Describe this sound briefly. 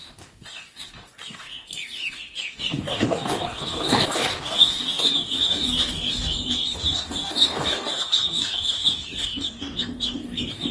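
A brood of ducklings peeping together, a dense chorus of many short high calls.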